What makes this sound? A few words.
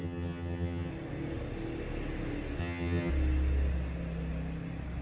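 vehicle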